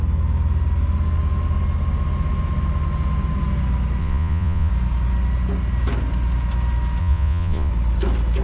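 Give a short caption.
Dump truck engine running under load while the hydraulic hoist raises the bed.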